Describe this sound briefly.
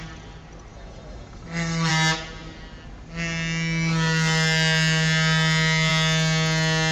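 Diesel locomotive air horn on the Nebraska Zephyr streamliner sounding the grade-crossing signal: two long blasts, a short one and a final long one, each a loud chord of several tones. Between the blasts the low rumble of the wooden interurban cars rolling slowly past is heard.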